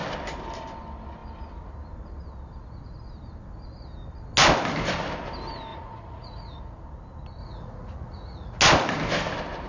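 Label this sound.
rifle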